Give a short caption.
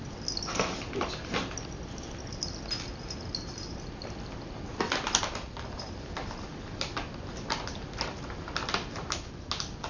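Cats crunching freeze-dried raw chicken nuggets off a tile floor.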